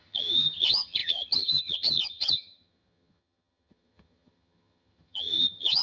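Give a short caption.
Oriental magpie-robin (kacer) singing in harsh, scratchy bursts.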